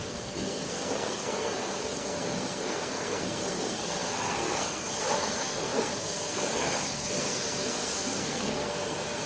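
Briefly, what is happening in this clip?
Petrol pump running as fuel gushes from the nozzle into a Pulsar NS200's fuel tank: a steady rushing hum with a constant thin whine.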